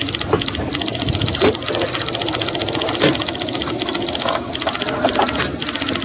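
A rapid, even mechanical ticking like a small machine running, with a few separate knocks.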